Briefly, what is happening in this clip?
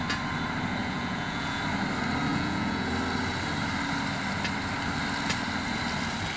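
Hitachi EH1100 rigid dump truck's diesel engine running under load as it manoeuvres on the fill.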